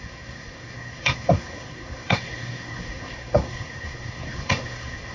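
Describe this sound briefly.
Computer mouse clicking at irregular intervals while drawing on screen, about fourteen sharp clicks, some in quick pairs.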